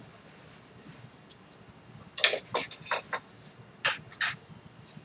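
Paper towels rustling and being torn off, a quick run of short crackles about two seconds in, over a low steady room hum.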